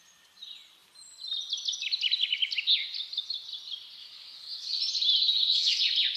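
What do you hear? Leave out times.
European greenfinches twittering.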